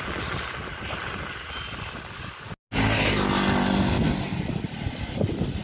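Wind rushing over a camera microphone on a moving bicycle. About two and a half seconds in, the sound cuts off abruptly and comes back louder, with a low droning hum that falls slightly in pitch.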